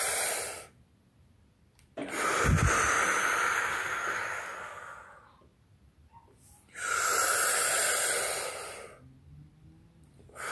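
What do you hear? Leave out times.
A woman breathing deeply and audibly through her mouth in a belly-breathing exercise.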